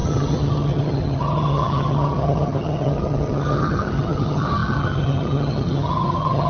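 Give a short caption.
Birds calling.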